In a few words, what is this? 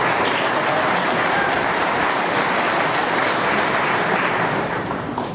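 audience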